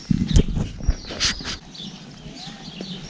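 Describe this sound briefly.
Footsteps on a paved road, picked up by a camera carried by the walker, with small birds chirping.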